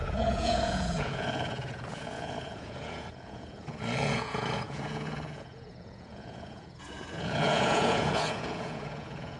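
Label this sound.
wolf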